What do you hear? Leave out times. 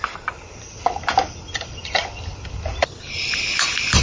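Dishes and cookware clinking and knocking against each other.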